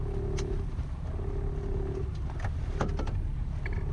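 Evinrude 90 outboard motor running steadily at low speed, with a hum that swells and fades about once a second over the constant low rumble. A few short knocks are scattered through it.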